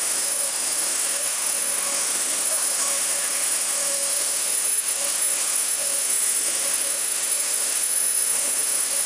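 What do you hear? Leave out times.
A Dyson DC40 upright vacuum cleaner runs on its newly replaced motor: a steady high whine over the rush of air, with the post-motor filter's howl still present, a sign of the worn filter.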